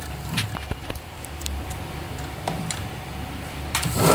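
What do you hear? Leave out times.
Hard plastic toy track pieces being handled and fitted together: scattered clicks and rattles.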